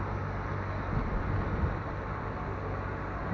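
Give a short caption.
Ferry engine running steadily under way, a low hum over the rush of the churning wake and wind.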